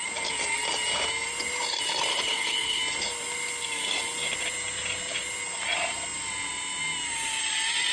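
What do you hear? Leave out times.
Kabolite 970 RC hydraulic excavator's pump whining steadily, its pitch dipping and recovering as the boom and bucket take load.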